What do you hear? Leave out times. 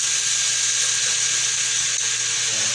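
Marinated chicken legs and wings frying in a little oil in a hot wok (kawali), giving a steady sizzling hiss.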